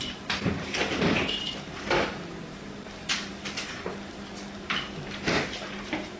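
Refrigerator door opened and things handled at it: a string of sharp knocks and clunks, the loudest about five seconds in, over a low steady hum.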